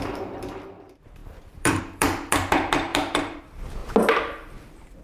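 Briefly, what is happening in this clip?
Metal shaper cutting a small steel bar, running steadily.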